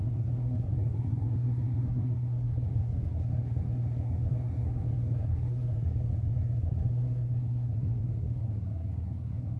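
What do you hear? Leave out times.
Freshly rebuilt, turbocharged 306 Ford small-block V8 idling steadily at about 870 rpm.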